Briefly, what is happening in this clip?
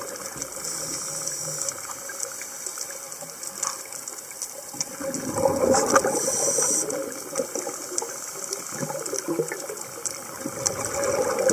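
Scuba diver breathing through a regulator underwater.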